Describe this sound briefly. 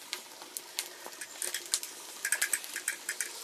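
Open wood fire crackling and popping as a chicken is singed over the flames: sharp, irregular snaps.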